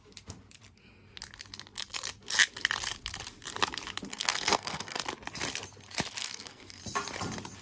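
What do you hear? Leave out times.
Foil Pokémon booster pack wrapper being torn open and crumpled by hand.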